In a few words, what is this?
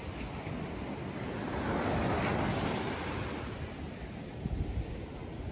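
ocean surf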